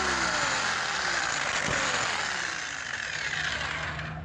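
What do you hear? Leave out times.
NR Tools 1800 W electric rotary hammer chiselling concrete.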